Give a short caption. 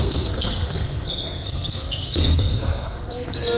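Basketball game on a hardwood gym floor: the ball bouncing, sneakers squeaking in short high chirps, and players calling out, all echoing in the hall.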